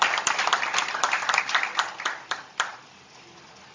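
Audience applauding, the clapping thinning to a few last single claps and stopping about three seconds in.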